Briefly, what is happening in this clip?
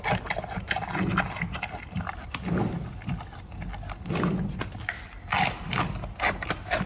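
Giant panda chewing bamboo.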